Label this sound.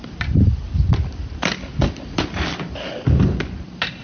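inline skates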